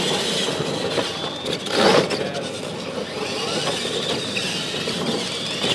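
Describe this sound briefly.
Electric RC monster trucks racing on a dirt track: a high motor whine that wavers up and down with the throttle, over tyre-on-dirt noise. Several sharp thumps as the trucks hit and land off ramps.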